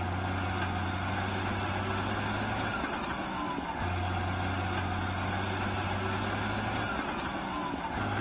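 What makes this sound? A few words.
bulldozer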